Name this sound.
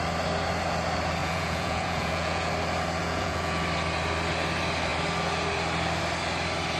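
tractor engine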